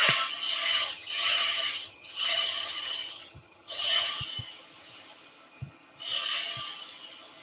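A turning tool cutting into wood spinning on a lathe, rounding it over: a hissing, scraping shaving noise in three passes with short pauses between, the last fading out near the end.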